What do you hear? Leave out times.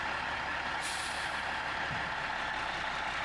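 Caterpillar 3406E six-cylinder diesel of a Kenworth W900 dump truck running at raised speed while its PTO-driven hoist lifts the dump bed.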